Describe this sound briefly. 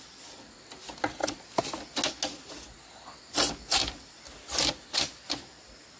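Split bamboo strips clattering and knocking against one another as they are laid and woven over and under into a flat bamboo mat: irregular clusters of light, dry taps and rattles with short pauses. A faint steady high tone runs underneath.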